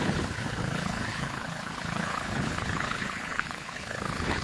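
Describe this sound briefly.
Air rescue helicopter's rotor and turbine engines as it flies overhead and comes down to land.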